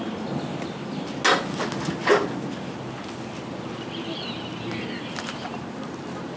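Two sharp footsteps about a second apart, the first louder, as a person climbs up onto a cinderblock wall, over faint outdoor ambience. A faint high chirping comes about halfway through.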